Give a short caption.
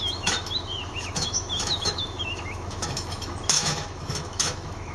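Metal clinks and knocks of hose couplings and caps being worked at an above-ground fire hydrant.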